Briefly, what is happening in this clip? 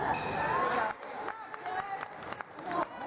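Basketball bouncing and players' feet on a hardwood gym floor during a game, with voices shouting and calling out, all echoing in a large hall.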